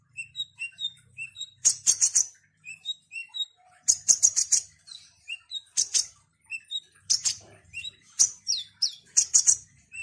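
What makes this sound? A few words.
sunbird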